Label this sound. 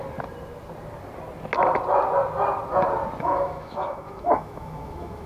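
dog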